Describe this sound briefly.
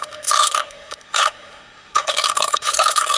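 Typing on a computer keyboard: rapid keystroke clicks in several quick runs separated by short pauses.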